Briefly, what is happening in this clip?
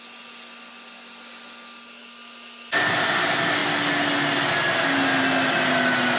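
Wood-milling machine running: a steady hum with constant tones.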